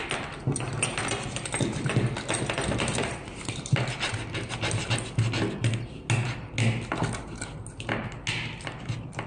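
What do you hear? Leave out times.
Rapid, rough scrubbing and scratching against the coated surface of a printed photo board, in continuous bouts.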